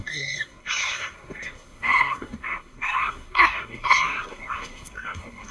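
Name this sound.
puppy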